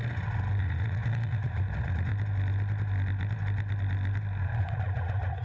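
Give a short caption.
Superkart's two-stroke engine running steadily at a low, even pitch while stationary.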